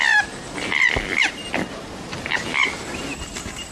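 Koala squealing: five or so short, high cries that fall in pitch, in two bursts about two seconds apart.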